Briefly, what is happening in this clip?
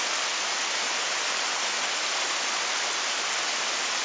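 Shallow rocky rainforest river rushing steadily over and between boulders.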